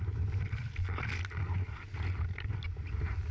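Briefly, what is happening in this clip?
Whitewater of a river standing wave rushing and splashing against a board-mounted GoPro's waterproof housing: a deep, muffled rumble with many sharp splash hits on the case.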